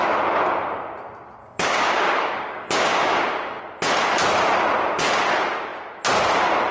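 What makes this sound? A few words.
gunshot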